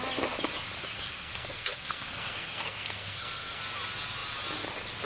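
Close-up mouth sounds of someone biting and chewing grilled pork off a bamboo skewer, with one sharp click about two seconds in.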